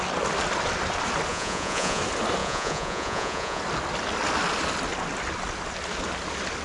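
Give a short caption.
Sea waves washing and splashing against shoreline rocks, with wind rumbling on the microphone.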